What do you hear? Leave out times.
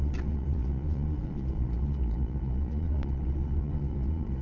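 Steady low rumble heard inside a jet airliner's cabin as it rolls on the ground after landing, with engine noise and the rumble of the wheels on the pavement.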